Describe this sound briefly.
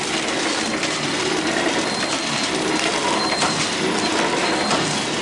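Garbage bag roll packaging machine running, a steady dense clatter of its mechanism and plastic film.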